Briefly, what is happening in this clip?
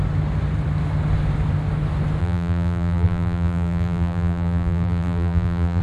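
Engine of a research ship under way, droning steadily with a constant low hum under an even rushing noise of wind and water.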